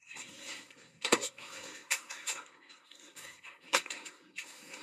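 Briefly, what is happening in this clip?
A steel spoon clinking and scraping against stainless steel dishes as cooked rice is served onto a plate: a series of sharp, irregular clinks.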